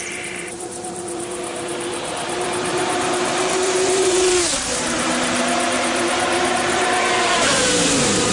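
A race car engine heard from afar, growing steadily louder, its pitch dropping sharply twice: about halfway through and again near the end. Crickets chirp steadily in the background.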